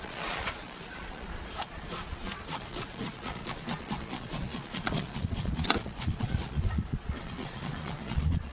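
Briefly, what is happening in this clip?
The back of a blunt bait knife scraping the scales off a King George whiting on a cutting board.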